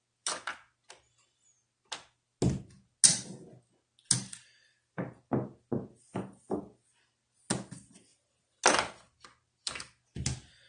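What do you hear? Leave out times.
Gaming chips clicking and clacking as they are picked up, stacked and set down on a craps table to place bets: a string of separate sharp clicks at an uneven pace.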